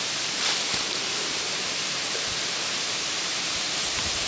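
Steady outdoor background hiss with no distinct source, and a couple of faint knocks about a second in.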